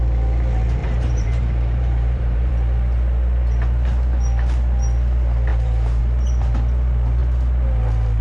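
Compact track loader's diesel engine running steadily under load. Scattered cracks, knocks and short squeaks come through as its grapple breaks up and shoves debris from a demolished camper.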